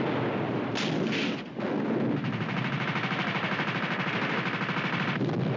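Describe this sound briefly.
Battle sounds of a city under siege: dense, continuous gunfire and machine-gun fire mixed with explosions.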